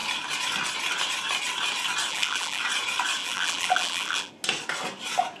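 Metal spoon stirring thin tomato sauce in a stainless steel pot: faint, steady scraping against the pot with small clinks, and a short break a little before the end.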